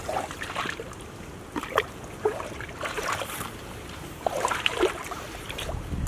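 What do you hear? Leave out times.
Splashing and sloshing in a shallow stream as a stick prods the water, with scattered sharp knocks, over a steady trickle of running water.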